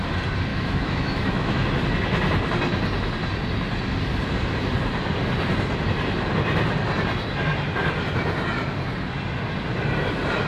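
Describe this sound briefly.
Freight train's open-top hopper cars rolling past at speed: a steady rumble of steel wheels on rail with the clickety-clack of wheels over rail joints.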